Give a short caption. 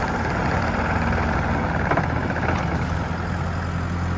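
2015 New Holland C227 compact track loader's diesel engine running steadily as it drives around on its rubber tracks.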